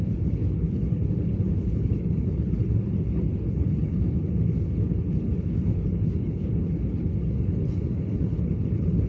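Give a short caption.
Steady low cabin drone of an Embraer 190 airliner in flight shortly after takeoff: the noise of its twin turbofan engines and the airflow over the fuselage, heard from a window seat, with a few faint steady tones above the rumble.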